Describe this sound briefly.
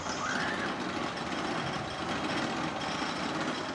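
Ninja roller coaster train climbing its chain lift hill: a steady mechanical rattle from the lift chain and train.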